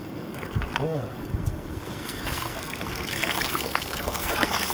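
Water splashing and dripping as a wet cast net is hauled up out of a shallow river, with water streaming off the mesh. It grows louder and busier about two seconds in, as the net comes out of the water.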